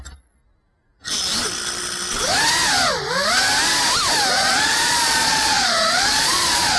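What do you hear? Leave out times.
GEPRC CineLog35 ducted cinewhoop quadcopter's motors and propellers, heard from its onboard camera.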